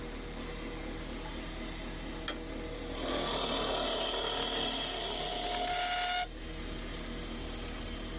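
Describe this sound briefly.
Wood lathe motor running steadily while a hand-held turning tool cuts the spinning wooden blank in scraping passes.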